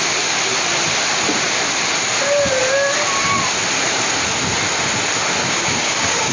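Heavy rain pouring steadily, with a brief wavering call about two and a half seconds in.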